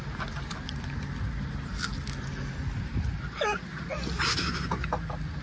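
A young woman's short laugh about three and a half seconds in, over a steady low outdoor rumble.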